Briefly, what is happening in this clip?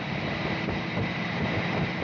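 Niigata marine diesel engine running steadily in a ship's engine room.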